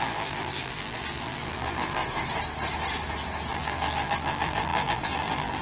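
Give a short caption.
Heavy diesel earthmoving machinery running under load: a steady low engine drone over a dense metallic clatter.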